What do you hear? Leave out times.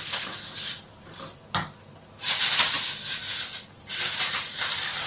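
Thin plastic bag crinkling and rustling as it is handled and filled with soft fufu, in irregular bursts with a few brief pauses.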